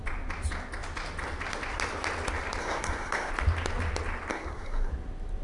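Audience applauding, starting just after the beginning and dying away about four and a half seconds in, with a few single claps standing out.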